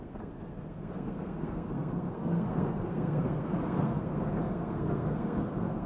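Road and tyre noise with wind, heard inside the cabin of an electric Tesla Model 3 cornering at speed on track: a steady rushing rumble with no engine note, getting louder about two seconds in.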